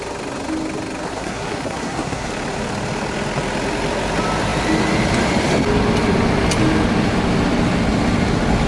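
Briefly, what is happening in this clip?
Car driving, with engine and road noise picked up by a camera mounted outside on the hood.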